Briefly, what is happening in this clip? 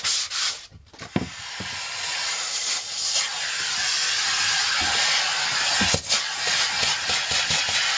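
Emery paper rubbed in quick back-and-forth strokes over a hardwood board, flatting dried sanding sealer between coats.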